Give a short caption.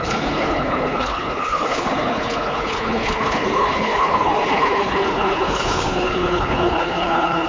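New York City subway train pulling into a station and braking.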